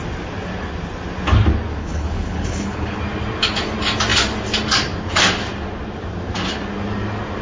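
A metal grille security gate being unlocked and opened: a thump, then a run of sharp metallic rattles and clicks from a key and latch, and a last click. A steady low hum runs underneath.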